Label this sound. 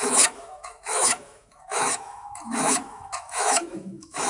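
file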